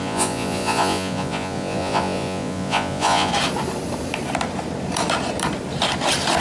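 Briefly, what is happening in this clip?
A pocket knife slitting the seal on a small cardboard SSD box: scattered light clicks and short scrapes of the blade.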